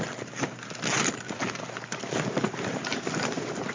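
Rustling and crackling of cloth and a bag being rummaged through by hand: an irregular run of short scraping, crinkling strokes.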